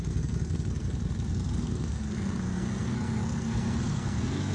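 ATV engine running with a steady low throb. From about one and a half seconds in, a higher engine note rises and wavers as the machine revs through the hole.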